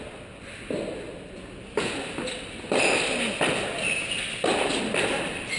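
Tennis rally echoing in a large indoor hall: sharp racket strikes and ball bounces, about seven in six seconds, the loudest about three seconds in.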